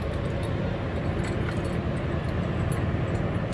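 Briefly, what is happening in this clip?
Steady low drone of the fishing boat's engine, with scattered light metallic clinks from shackles and chain as a camera frame is fastened to the trawl net.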